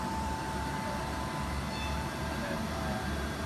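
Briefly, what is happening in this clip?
WIDIA VSM890 shoulder milling cutter milling aluminium plate on a CNC machining centre under flood coolant: steady cutting and spindle noise with a constant high tone over a low pulsing hum.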